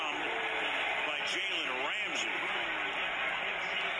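NFL television broadcast audio: a play-by-play announcer talking over a steady roar of stadium crowd noise.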